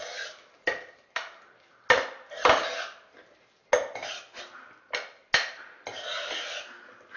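Spoon stirring and scraping a thick, dry jackfruit and grated-coconut stir-fry in a metal pot, a run of irregular scrapes and knocks against the pot's sides and bottom.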